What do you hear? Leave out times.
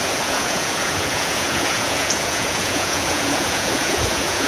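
Heavy tropical rain falling steadily, a dense, even wash of water noise that neither builds nor lets up.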